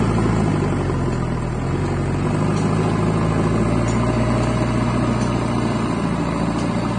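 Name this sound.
backhoe loader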